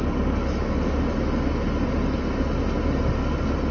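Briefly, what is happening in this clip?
MaxxForce DT inline-six diesel of a 2009 International 3300 school bus running, heard from inside the cabin.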